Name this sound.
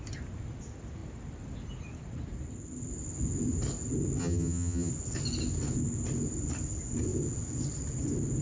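insects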